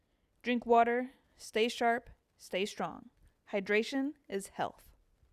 Speech > Solo speech
A positive reminder about the importance of drinking enough water daily. Script: "Drink water. Stay sharp. Stay strong. Hydration is health."